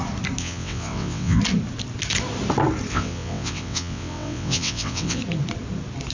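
Small clicks and taps of a screwdriver and a metal lock cylinder being handled, the screwdriver tip set into the screws at the back of the cylinder. The sharpest click comes a little before two seconds in.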